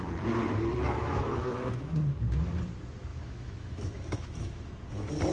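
Wheeled suitcases rolling over a hard terminal floor, a rough rumble that swells twice, with a few sharp clicks between, over a steady background hum.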